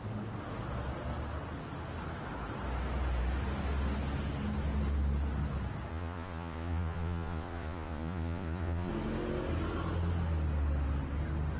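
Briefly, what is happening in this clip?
City street traffic: motor vehicles running and passing close by, with a steady low rumble.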